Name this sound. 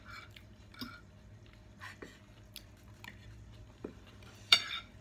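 cutlery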